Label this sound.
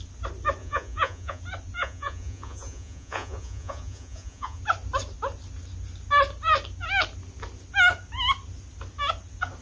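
puppy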